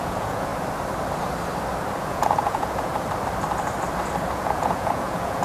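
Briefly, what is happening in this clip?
Finches pecking seed on the ground.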